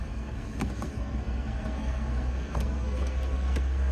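Low steady car rumble that grows a little louder toward the end, with about five sharp clicks and knocks of fumbling for the car's diagnostic port to plug in a code reader.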